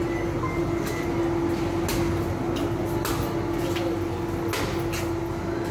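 Blade chopping open green coconuts: four sharp strikes about a second and a half apart, over a steady hum.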